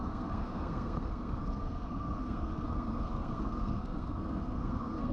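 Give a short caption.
Loud, steady wind rush and road rumble on an action camera's microphone carried on a road bike at about 50 km/h.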